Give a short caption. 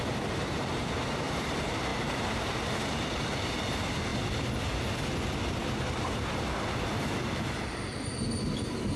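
Korail electric locomotive No. 8585 sounds two short horn blasts.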